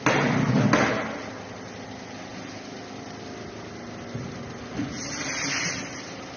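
Two loud knocks about half a second apart, then a short high hiss, building and fading about four and a half seconds in, from an espresso machine's steam wand being purged. A steady machine hum runs underneath.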